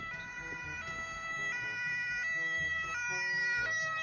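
Ambulance two-tone siren switching back and forth between a high and a low note, each held a little under a second, growing louder as the ambulance approaches.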